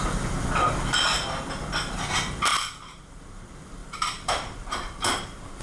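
Metal pans and utensils clanking on a commercial kitchen line: a string of sharp knocks and clinks, the loudest about two and a half seconds in, over a steady low hum.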